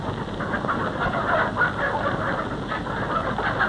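Farmyard poultry, chickens among them, clucking over and over, fairly faint, over a low hiss.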